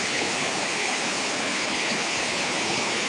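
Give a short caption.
Water rushing over a low rocky cascade in a forest stream, a steady, even rush.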